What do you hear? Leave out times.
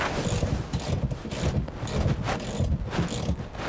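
Spanner working a 13 mm nut off the seat-base mounting under a van's passenger seat.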